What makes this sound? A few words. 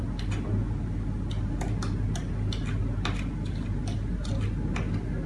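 crystals pouring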